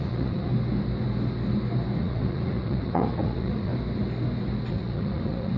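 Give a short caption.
Kitchen items being handled at a counter and cupboard.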